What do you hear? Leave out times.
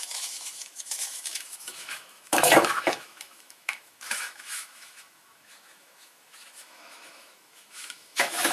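Scissors snipping through white plastic window-blind slats, with the slats clicking and clattering against each other as they are handled; a few sharper knocks stand out.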